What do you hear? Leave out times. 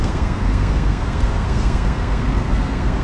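Steady low rumble of city street noise: distant road traffic mixed with wind on the microphone.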